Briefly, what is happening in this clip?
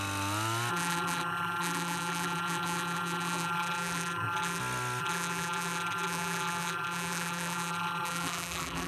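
Kioritz SHPE701 backpack power sprayer's small two-stroke engine pull-started.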